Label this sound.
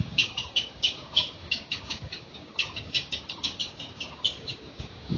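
animal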